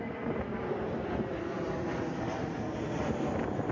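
Jet airliner's engines at takeoff power as it climbs out overhead, a steady dense rumble, with gusty wind buffeting the microphone.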